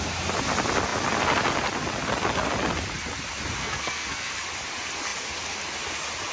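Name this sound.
surf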